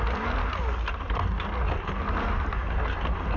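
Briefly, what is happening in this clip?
Heard from on board, an unlimited-class Formula Offroad buggy's engine is revving hard, its pitch rising and falling repeatedly with the throttle under a heavy low rumble and frequent sharp knocks.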